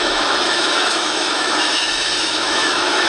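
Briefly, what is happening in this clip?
Freight train of open-top coal hopper cars rolling past: a steady rattling rush of steel wheels on the rails, with a few louder clacks. Heard through a television speaker, so it is thin, with little bass.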